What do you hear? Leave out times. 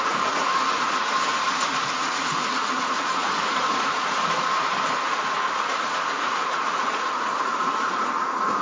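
Model trains running on the layout: the steady whine of small electric motors over a continuous hiss and rattle of wheels on track.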